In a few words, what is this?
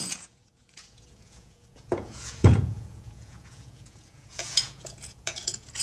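impact wrench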